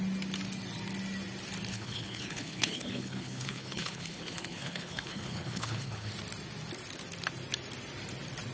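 Wood fire crackling under a pan of simmering coconut-milk curry, with scattered sharp pops over a steady low rumble.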